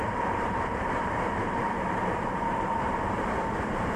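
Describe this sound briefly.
Interior running noise of a Sapporo Municipal Subway 9000 series train (Hitachi IGBT-VVVF) on the rubber-tyred Toho Line: a steady, loud rumble in the tunnel.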